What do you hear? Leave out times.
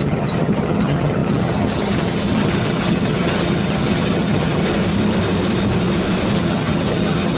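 Cab of a WDM-2A diesel-electric locomotive, its ALCO 251 V16 diesel running with a steady drone.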